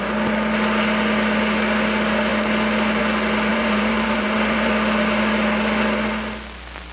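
Film projector running: a steady hum with a hiss over it. It starts just after the beginning and fades out about a second before the end.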